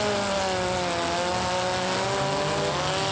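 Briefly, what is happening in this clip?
Several small demolition-derby compact cars' engines revving up and down at once, pitches rising and falling as the drivers push.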